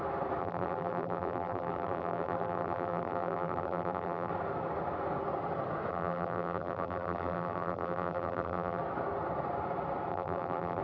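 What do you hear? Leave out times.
Steady, unchanging drone inside the cockpit of a Colomban CriCri Jet in flight: the small jet turbines running, with a few held tones over airflow noise.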